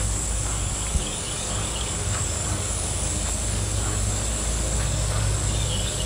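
Steady high-pitched drone of summer insects in tall grass and trees, with a low rumble underneath.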